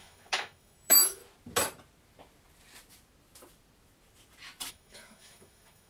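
Metal tools or parts clinking and clanking in a few sharp separate knocks. The loudest comes about a second in and rings briefly, with fainter clicks later on.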